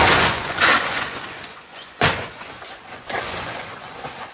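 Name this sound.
banana leaves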